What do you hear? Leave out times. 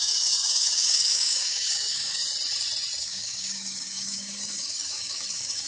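Steady hiss of steam from a model twin-cylinder oscillating steam engine running on live steam.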